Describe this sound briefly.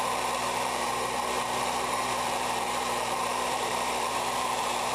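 Madpatcher jet-injection pothole-patching machine running with a steady mechanical hum, while stone chippings coated in bitumen emulsion are blown in a continuous rushing stream from its hand-held hose nozzle into a pothole.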